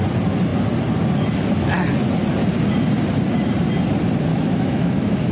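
Busy rail-station ambience: a loud, steady rumble with muffled crowd voices.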